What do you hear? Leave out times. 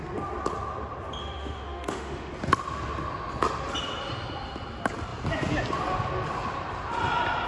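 Pickleball rally: sharp, irregularly spaced pops of paddles striking a plastic ball and the ball bouncing on a hardwood court, with short high squeaks of sneakers on the floor, in a large gym.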